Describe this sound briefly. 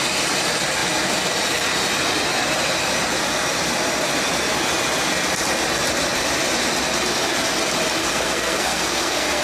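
Model railway train running on the layout: the locomotive's small electric motor humming and its wheels rattling over the track.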